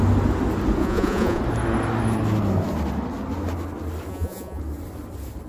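Street traffic noise with a vehicle engine running, a steady low rumble that fades gradually over the last few seconds as the camera goes indoors.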